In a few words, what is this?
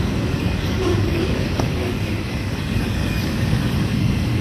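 freight train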